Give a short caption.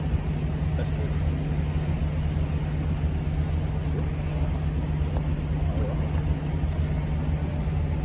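Steady low mechanical hum with an unchanging pitch.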